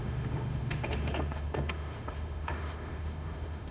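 Scattered light clicks and knocks of metal on metal as a starter motor is worked into place against the engine's flywheel housing, a quick cluster about a second in and the loudest knock a little under three seconds in.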